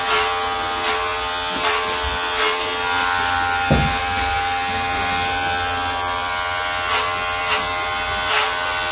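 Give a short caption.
Electric hair clippers running with a steady buzz while cutting hair, with a few light taps scattered through.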